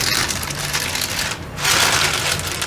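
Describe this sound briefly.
Plastic sheet crinkling and rustling under a rolling pin as cashew dough is rolled flat between plastic.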